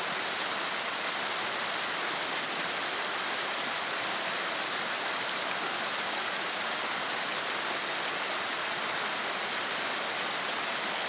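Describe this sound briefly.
Steady rushing of a rocky mountain creek.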